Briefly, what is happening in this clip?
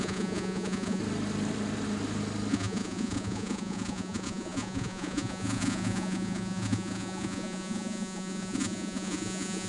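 Honda HRX217 walk-behind lawn mower's single-cylinder gas engine running steadily under load while mowing.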